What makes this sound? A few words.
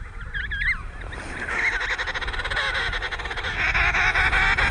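penguin chick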